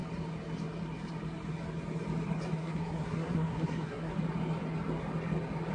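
A steady low hum with one even pitch throughout, and a few faint light clicks in the first half.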